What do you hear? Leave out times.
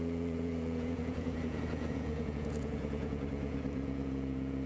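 Motorcycle engine running at low, steady revs while riding, heard from the rider's position.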